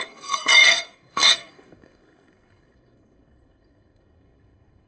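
Flat leaf cutouts of 3 mm steel plate clinking together in three ringing metallic clinks within the first two seconds.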